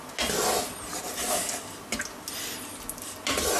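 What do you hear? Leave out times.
Wooden spatula stirring thick goulash in a cast-iron Dutch oven, scraping and rubbing through the stew.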